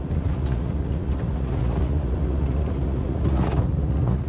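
Airliner cockpit during touchdown and landing roll: a loud, steady low rumble of the wheels on the runway and the engines, with several short clicks and rattles, the strongest about three and a half seconds in.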